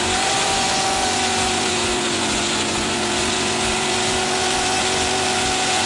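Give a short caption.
1971 Plymouth Duster 340's small-block V8 doing a burnout.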